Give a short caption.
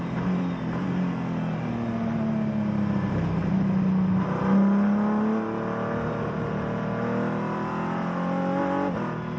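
Race car engine heard from inside the cockpit, pitch climbing through the gears with a drop at each upshift.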